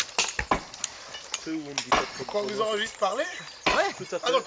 One of the citizen acts of the scouts on this "green day", as they call it, was to repair a broken bridge in a small river called Ry d'Hez. This broken bridge was doing lot of problems, as in first obstructions in the river. On this morning, adult scouts try to break the concrete bridge, dating from the fifties. It's a very difficult work, as no machines can come in this isolate place. All work is done with crowbars. Scouts are courageous.
Court-St.-Étienne, Belgium, April 2016